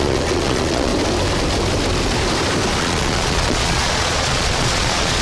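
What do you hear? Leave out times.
A vehicle driving through deep floodwater: steady rushing and churning of water pushed aside by the wheels and body, over a low, even engine hum.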